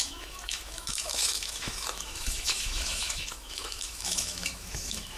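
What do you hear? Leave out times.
Close-miked eating.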